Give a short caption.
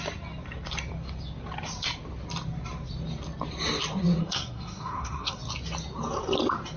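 Close mouth sounds of a person eating rice and chicken curry by hand: chewing, with a few sharp clicks.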